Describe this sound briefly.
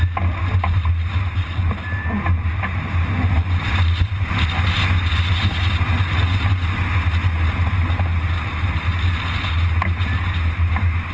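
Steady rush of airflow buffeting the microphone of a camera mounted on a hang glider in flight, with a strong low rumble under the hiss.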